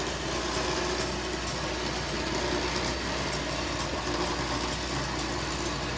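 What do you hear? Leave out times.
Wood lathe running steadily, spinning a turned wooden cot leg while a coloured lacquer stick is pressed against the turning wood.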